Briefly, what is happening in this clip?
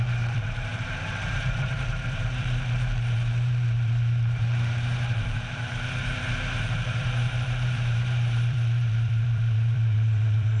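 Kawasaki Versys 1000's inline-four engine running under way at a steady cruise, its note rising and falling gently with the throttle, over steady wind and road noise.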